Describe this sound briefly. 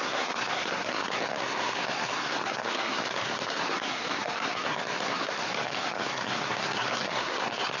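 Steady rain falling, with scattered individual drops tapping.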